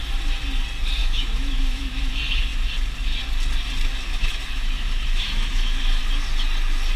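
Deutz DX 4.70 tractor's air-cooled four-cylinder diesel heard from inside the cab, running steadily as the tractor drives along.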